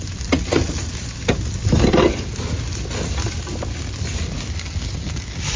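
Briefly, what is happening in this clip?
Charcoal fire crackling and sizzling under a whole lamb roasting on a spit, with scattered sharp pops.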